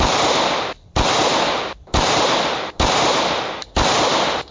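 9mm handgun fired six times at a steady pace of about one shot a second, each report trailing off for most of a second before the next.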